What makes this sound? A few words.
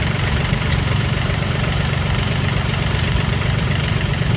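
tractor engine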